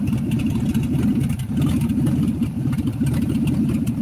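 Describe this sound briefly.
The 1962 Comet's car engine, a later 70s-or-80s replacement, idling steadily close up under the open hood.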